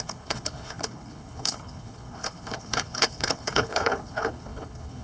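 Metal waste deck fill cap on a sailboat's side deck being unscrewed with a deck fill key: a string of irregular metallic clicks and clinks as the key turns and the cap works loose.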